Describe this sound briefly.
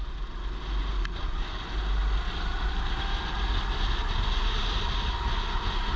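Racing kart engine at full throttle heard from the driver's seat, with wind noise on the helmet-mounted microphone.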